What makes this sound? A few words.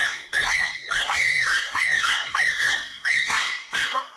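dog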